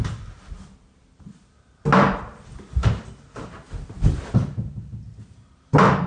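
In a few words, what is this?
toilet roll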